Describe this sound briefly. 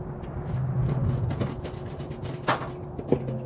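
Scattered light clicks and knocks of hand work under a pickup's front wheel well, taking off rock lights, over a faint steady hum.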